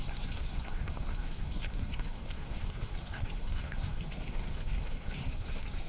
Percy Warner Park, Nashville, Tennessee, USA - Streamlet Percy Warner Park
Recording of streamlet in woods cascading down hillside
Tennessee, United States, 15 March 2022